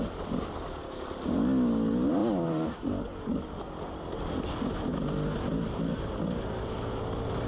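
Enduro dirt bike engine heard on board, worked on and off the throttle along a trail, with a rev that rises and falls about one and a half seconds in, then running more steadily.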